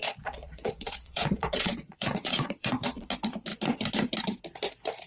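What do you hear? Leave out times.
Metal spoon stirring glue and water in a small plastic tub: quick, irregular clicks and scrapes of the spoon against the tub's sides.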